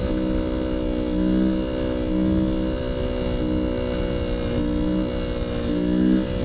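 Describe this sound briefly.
Small motorcycle engine running at held throttle through a long wheelie, its pitch wavering slightly, with a low rumble of wind and road noise.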